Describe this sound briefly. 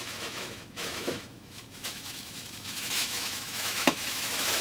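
Plastic wrapping and foam packing crinkling and rustling as a telescope tube is lifted out of its box and unwrapped.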